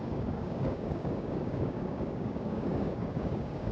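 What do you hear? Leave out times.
Steady noise of a car on the move: tyre rumble on the road and wind rushing past, with no distinct events.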